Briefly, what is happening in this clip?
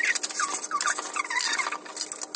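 Fast-forwarded handling sounds: a rapid stream of clicks and clatters as plastic and glass makeup and skincare containers are picked up and set down on a bathroom counter, mixed with short squeaky chirps from sped-up voice sound.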